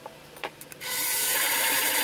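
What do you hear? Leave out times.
Small metal lathe turning a metal part: three stretches of hissing cutting noise as the tool feeds into the spinning workpiece, with quieter pauses between them that hold scattered clicks and taps.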